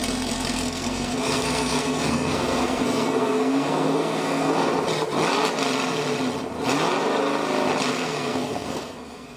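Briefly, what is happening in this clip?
2021 Camaro SS 1LE's V8 through catless long-tube headers, an X-pipe and factory dual-mode mufflers with the valves open, idling and revved several times.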